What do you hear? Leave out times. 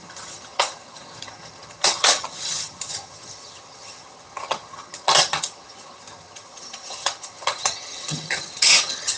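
Irregular sharp clicks and taps of a screwdriver and small screws against the plastic base of a Dell Vostro 3550 laptop as its screws are taken out and the case is handled.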